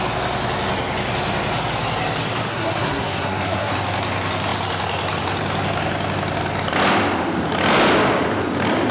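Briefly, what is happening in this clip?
A 2013 Harley-Davidson Dyna Street Bob's 103 cubic inch V-twin idles steadily, just after starting, through Vance & Hines Shortshot chrome two-into-two pipes.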